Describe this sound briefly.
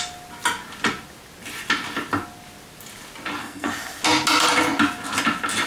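Hand tools working on a steel rear axle beam while its shock absorbers are unbolted: a spanner and ratchet clicking and clinking against metal, with scrapes and knocks. Brief metallic rings recur throughout.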